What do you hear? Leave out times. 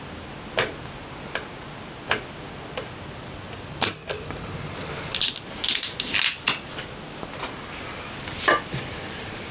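Spring-loaded desoldering pump (solder sucker) at work on a circuit-board joint: a series of sharp snaps and clicks as the plunger is fired and re-cocked.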